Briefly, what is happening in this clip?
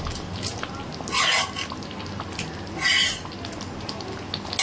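Metal spatula scraping fried chicken pieces out of one metal pan into another holding thick gravy.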